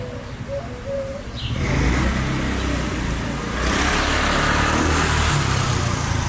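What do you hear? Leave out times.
A motor vehicle passing.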